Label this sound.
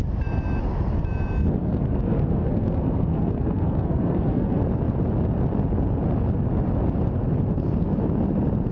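wind noise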